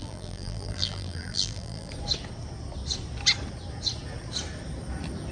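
Sparrows chirping at a feeder: short, sharp chirps, about ten of them, repeated every half second or so, over a faint steady low hum.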